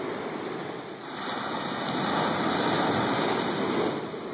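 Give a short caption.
Small ocean waves breaking on a sandy beach, the surf rising and falling as each wave breaks and washes up the sand.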